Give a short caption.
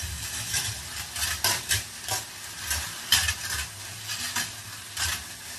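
10 mm metal balls rolling along the copper-wire tracks of a marble machine, a steady rolling hiss dotted with many sharp metallic clicks as the balls drop and strike the wire and one another.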